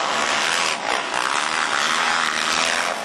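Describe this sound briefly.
Motocross bike engines racing on the track, a raspy buzz whose pitch rises and falls as the riders work the throttle.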